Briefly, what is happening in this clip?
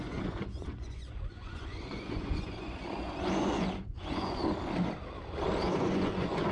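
Electric motor and gearbox of an RC crawler truck whining steadily as it climbs a dirt trail, the whine wavering with the throttle.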